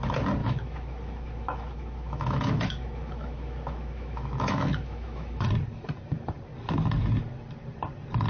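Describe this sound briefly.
Crinkling of the paper wrapper and aluminium foil as a Meiji white chocolate bar is unwrapped by hand.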